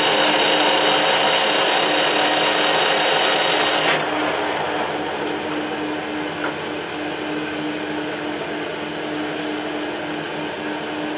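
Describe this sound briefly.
Metal lathe running steadily with a gear blank turning under a light finishing cut.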